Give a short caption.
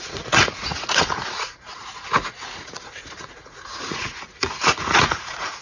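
A model-plane box being unpacked by hand: packaging tearing and rustling in irregular spurts, with sharp clicks and knocks in between.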